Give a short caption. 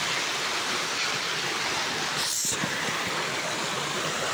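Steady rush of a stream running over rocks below a waterfall.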